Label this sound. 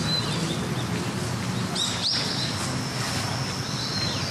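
birds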